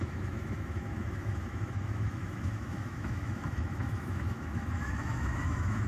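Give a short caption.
Narrow-gauge diesel railcar running along the line at a distance: a low, steady engine rumble.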